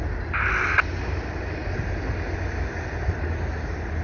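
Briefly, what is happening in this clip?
Distant freight train rolling past, a steady low rumble with wind on the microphone.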